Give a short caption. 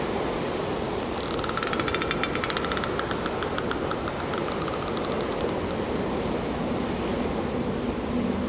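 Steady wash of sea surf breaking on rocks.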